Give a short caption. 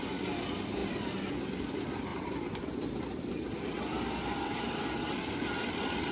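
Milking parlour machinery running with a steady low hum and hiss while milking clusters are attached to the cows.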